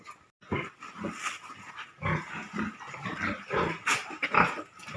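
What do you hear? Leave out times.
Fattening pigs grunting: a string of short, irregular grunts.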